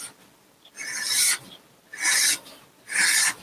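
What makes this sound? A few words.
marker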